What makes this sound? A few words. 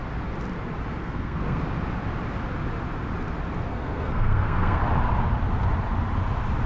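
car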